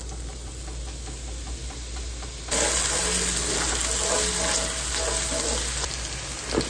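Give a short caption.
Diced onions sizzling in foaming butter in a cast iron skillet.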